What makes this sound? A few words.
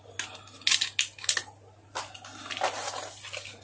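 plastic packaging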